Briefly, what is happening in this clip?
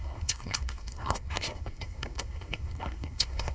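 Close-miked chewing and wet mouth sounds of someone eating Indian sweets: many small clicks and smacks over a steady low hum.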